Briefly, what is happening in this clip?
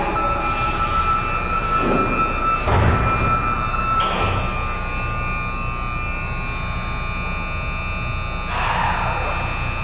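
Sapporo Municipal Subway Tozai Line rubber-tyred train pulling away from the platform.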